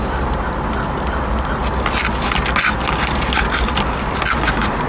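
Light clicks and crinkles of takeout food packaging being handled, mostly in the second half, over a low steady hum.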